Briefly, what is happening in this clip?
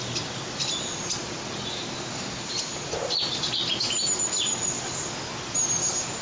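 Small birds chirping and twittering in short clusters over a steady outdoor hiss.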